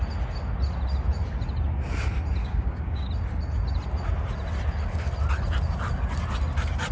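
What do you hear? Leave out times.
A dog panting.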